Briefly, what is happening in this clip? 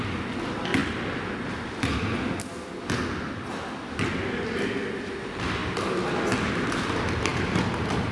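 Basketball game on a hardwood gym floor: irregular thuds of the ball bouncing and players' running feet, echoing in the large hall.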